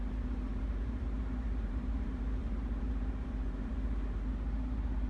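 A steady low electrical hum with a faint hiss over it, unchanging and without clicks or crackle.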